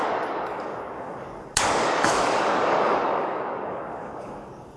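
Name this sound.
pistol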